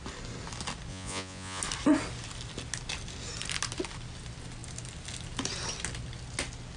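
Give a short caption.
Glued-on rhinestone appliqué being peeled off skin and hair, with soft crinkling and tearing and scattered small clicks.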